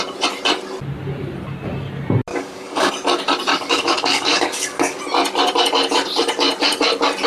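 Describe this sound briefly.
Tailor's shears cutting through layers of folded dress fabric.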